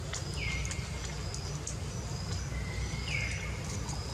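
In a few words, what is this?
bird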